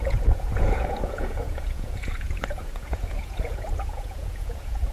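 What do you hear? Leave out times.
Muffled water swishing and gurgling around a camera held underwater, in irregular patches over a steady low rumble.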